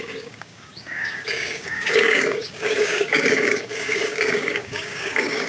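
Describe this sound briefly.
Milk squirting from a water buffalo's teats into a steel pail during hand milking.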